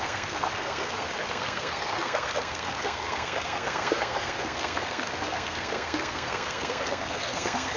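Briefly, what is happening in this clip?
Steady rushing of a shallow river flowing fast over riffles, with no let-up.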